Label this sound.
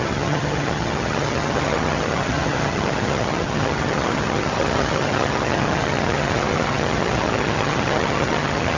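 stream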